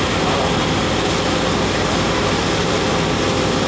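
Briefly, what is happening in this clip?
Boat motor running with a steady hum while river water rushes and splashes past the hull.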